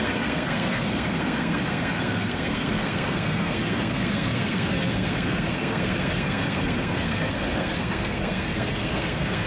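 Freight train cars rolling past close by: a steady, loud rumble and clatter of steel wheels on the rails, with faint high ringing tones from the wheels over it.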